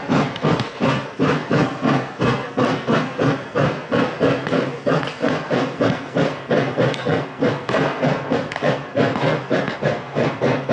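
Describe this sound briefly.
1916 Vulcan 2-6-2 Prairie-type steam locomotive No. 4 chuffing hard as it pulls its train away.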